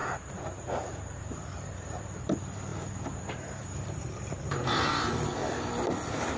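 A pig nosing at a plastic wading pool: faint soft snuffles and two sharp taps, over a steady high drone of insects, with a rising rustling noise from about four seconds in.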